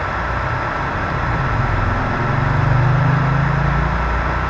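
Steady mechanical hum and hiss, with a low engine-like drone that swells for about two seconds in the middle and then fades.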